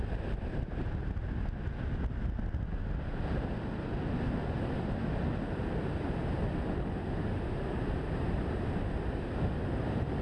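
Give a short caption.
Loud, steady wind rushing over a body-mounted action camera's microphone as the airstream buffets it during a fast speedflying descent on a small wing.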